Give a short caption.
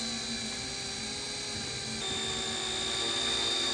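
A small homemade remote-control helicopter's motor and rotor whining steadily in flight, the pitch wavering as it manoeuvres and jumping abruptly several times.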